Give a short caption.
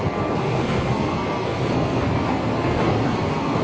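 Freight train passing through at speed.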